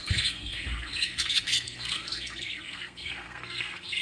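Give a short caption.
Several budgerigars (pet parakeets) chirping and chattering without a break, a dense stream of short, high calls with sharper cries mixed in.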